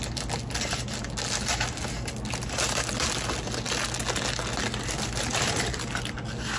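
Packaging crinkling and rustling as it is handled and pulled open by hand, with one sharper crackle about three seconds in.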